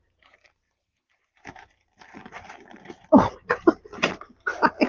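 Plastic packaging bags crinkling and rustling as they are handled and pulled open, starting about two seconds in and turning into a run of sharp crackles in the last two seconds.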